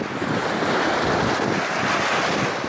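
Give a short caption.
Wind buffeting the microphone in uneven gusts, over the steady wash of small waves breaking on a sandy shore.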